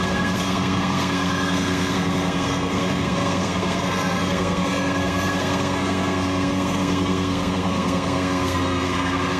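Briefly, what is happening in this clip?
Large wheel loader's diesel engine running steadily under load as the machine works through deep mud, with a steady high whine over the engine note.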